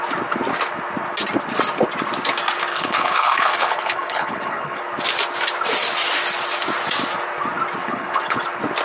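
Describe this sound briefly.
Knocks, clicks and scrapes of household objects being picked up, set down and moved.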